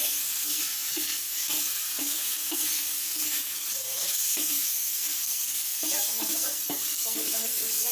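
Ground beef and diced green beans sizzling in hot oil in a wok, stir-fried with a spatula that scrapes and knocks against the pan in quick, irregular strokes.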